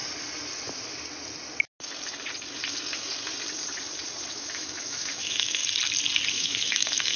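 Battered prawns deep-frying in hot oil in a kadhai: a steady sizzle with many small crackles. The sound is broken by a short gap about one and a half seconds in and gets louder in the second half.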